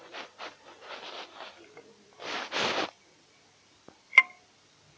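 A toy 007 air pistol's mechanism being worked by hand: a run of short rustling scrapes from handling, then a faint click and a sharp, ringing metallic click about four and a half seconds in.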